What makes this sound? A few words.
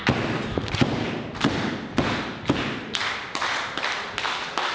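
crowd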